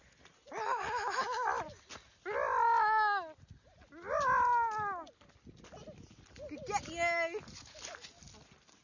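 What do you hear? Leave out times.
Excited laughing and squealing from a toddler and an adult playing chase, in about eight loud bursts with quieter gaps between, several of them high and falling in pitch.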